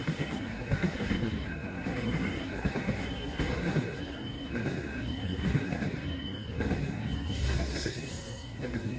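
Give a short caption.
Container freight train passing close by at speed: a continuous rumble of wagons with repeated wheel clacks over the rail joints. A faint high beeping tone repeats underneath.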